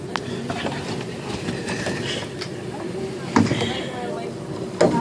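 Muffled, indistinct voices from the adjoining room, with three sharp clicks or knocks: a faint one about half a second in, then louder ones about three and a half seconds in and near the end.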